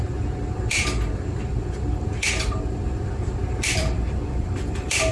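Five sharp clicks spaced about a second and a half apart as bread is cut into chunks over a cast iron skillet.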